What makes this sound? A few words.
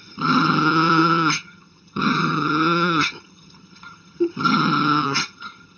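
dog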